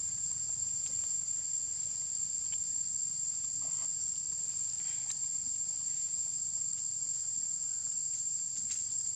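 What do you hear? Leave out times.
Steady high-pitched drone of insects, one unbroken tone, over a low rumble.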